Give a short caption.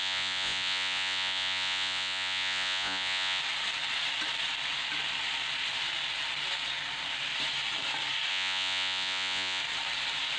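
Yardlong beans and sliced potatoes sizzling steadily as they fry in mustard oil in a black karahi. A spatula stirs them, with a few faint knocks and scrapes against the pan.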